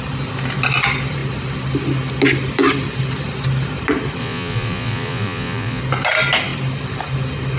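Sliced onions, raisins and curry leaves frying in oil in a pan, with a low sizzle and several sharp clinks and scrapes of a utensil against the pan as they are stirred. The sound stops abruptly near the end.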